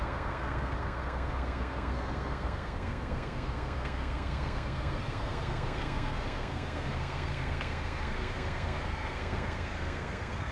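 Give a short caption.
Motor vehicle traffic on a street: a steady low engine and tyre rumble.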